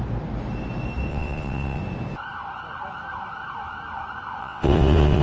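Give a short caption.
City street ambience with a siren wailing in a fast up-and-down pitch, sounding thin and filtered.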